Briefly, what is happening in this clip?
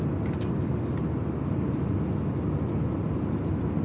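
Steady low roar of an airliner's jet engines and airflow heard inside the passenger cabin during the climb after takeoff. A couple of faint brief clicks sound over it.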